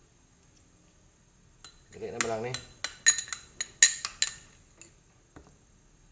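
Metal spoon clinking and tapping, a quick run of sharp ringing clinks between about one and a half and four and a half seconds in, with a brief voice sound among them.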